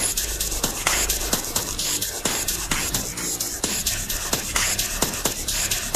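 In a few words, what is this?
clicks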